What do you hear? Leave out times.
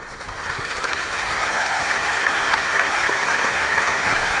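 Large arena crowd applauding.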